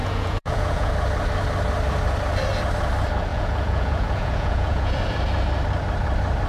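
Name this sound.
diesel engine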